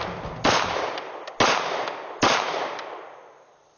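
Three pistol shots from a Smith & Wesson M&P M2.0 Compact 9mm, fired about a second apart. Each shot trails off in an echo over the range.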